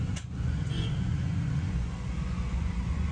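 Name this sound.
rumble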